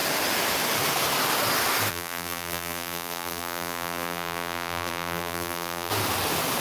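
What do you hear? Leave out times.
Small waterfall cascading over granite rocks into a shallow pool: a steady rushing of falling water.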